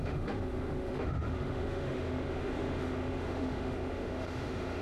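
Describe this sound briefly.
Sotetsu 9000 series electric train's Hitachi IGBT-VVVF inverter and traction motors, heard from inside the car.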